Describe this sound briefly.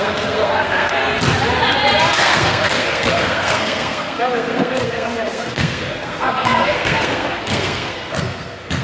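Balls bouncing and being kicked on a sports hall floor, a scatter of sharp thuds at irregular intervals, over continuous overlapping chatter from a group of people.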